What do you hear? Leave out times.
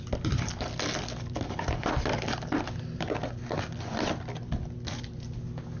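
A 2019 Topps Finest baseball card pack wrapper being handled and torn open: irregular crinkling, tearing and crackling of the plastic, with small clicks and taps of cards and packaging in the hands.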